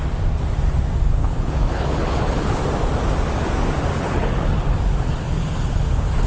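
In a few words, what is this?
ocean waves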